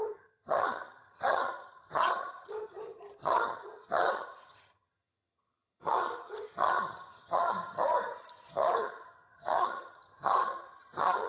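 Young Doberman pinscher barking repeatedly, about one to two sharp barks a second, with a break of about a second midway.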